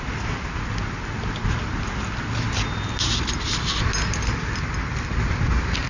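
Steady low rumble of wind on the microphone outdoors, with faint scattered metallic clicks and jingles.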